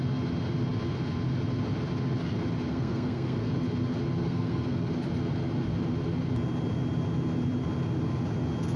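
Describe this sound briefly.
Turboprop airliner engines and propellers heard from inside the cabin: a steady low drone with a humming tone.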